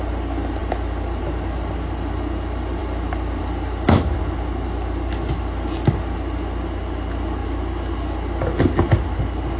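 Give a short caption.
Scattered clicks and knocks of a scoop and plastic containers as pre-workout powder is measured into a shaker bottle and the lid closed.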